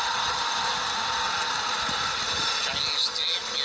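Steady arena crowd noise from a sports broadcast, played through a television's speaker, with a few brief, sharper sounds starting about three seconds in.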